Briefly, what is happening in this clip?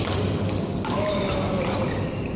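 Badminton play across several courts in a large sports hall: sharp racket-on-shuttlecock hits and short squeaks of court shoes on the floor, over a low steady hall hum and faint voices.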